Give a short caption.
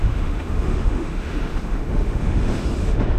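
Wind rushing over the microphone and a mountain bike's tyres rolling over a gravel trail at speed, with knocks and rattles from the bike hitting bumps, several sharp ones scattered through the run.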